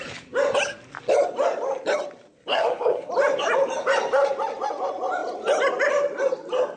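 Dogs barking repeatedly: separate barks at first, then after a brief pause, from about three seconds in, a dense run of overlapping barks from several dogs.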